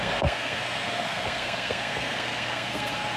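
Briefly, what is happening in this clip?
Cordless hair clipper running with a steady, faint hum.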